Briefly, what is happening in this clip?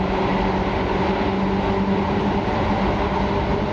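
Loud interior running noise of a Tokyu 8500 series electric train, set 8531F: its Hitachi and Toyo traction motors hum steadily at speed over the rumble of wheels on track.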